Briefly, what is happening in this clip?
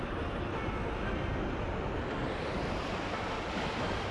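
Wind rumbling on the microphone over small waves washing up a sandy shore.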